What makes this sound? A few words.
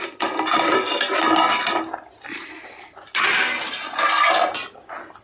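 pan lid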